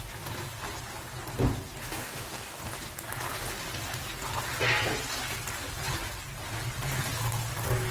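Green chili sambal with anchovies and stink beans sizzling and bubbling in a nonstick frying pan while it is stirred with a silicone spatula. A dull knock comes about one and a half seconds in, and a louder short swish of the spatula through the sauce a little past the middle.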